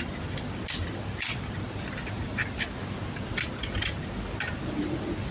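Small, sharp clicks of 3D-printed PLA paddle-wheel parts being handled and fitted together, about eight of them at uneven spacing, the loudest about a second and a second in.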